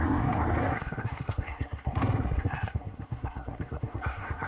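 A small engine running, then settling about a second in to an idle with even low pulses, about eight to ten a second. It briefly gets louder a second later.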